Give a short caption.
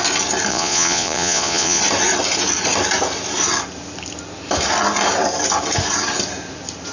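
A metal ladle stirring thick tamarind chutney in a metal pan, scraping and knocking against the pan over and over.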